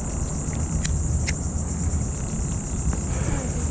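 Steady, high-pitched chirring of an insect chorus, with two sharp clicks about a second in.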